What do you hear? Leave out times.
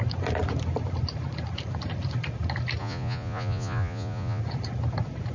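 Eating sounds: chewing and sips of spicy udon broth from a small bowl, with scattered short clicks, over a faint low hum.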